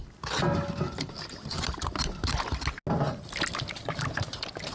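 Knife blade scraping the skin off a green gourd in quick, clicking strokes. About three seconds in this gives way to hands swishing and sloshing vegetables in water in a steel basin.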